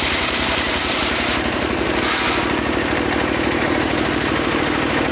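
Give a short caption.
Homemade circular sawmill driven by a stationary single-cylinder diesel engine running steadily.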